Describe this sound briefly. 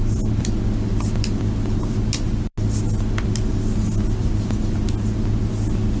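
Buttons of a TI-84 Plus Silver Edition graphing calculator being pressed: a scattering of light, irregular clicks over a steady low electrical hum.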